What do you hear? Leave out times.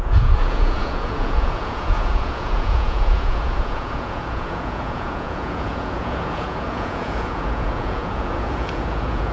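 Wind buffeting the microphone in gusts, with a few light knocks scattered through.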